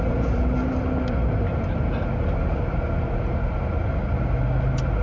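Steady car cabin noise while driving: low engine and road rumble under the hiss of the air conditioning, with one sharp click near the end.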